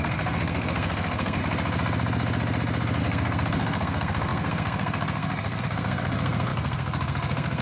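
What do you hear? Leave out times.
The diesel engine of a Chinese farm tractor-truck running steadily as it hauls a bed heavily overloaded with boulders.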